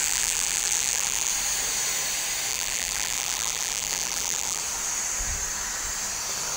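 Aluminium pressure cooker on a gas stove hissing steadily as steam escapes at its whistle weight while it cooks under pressure, growing slightly fainter toward the end.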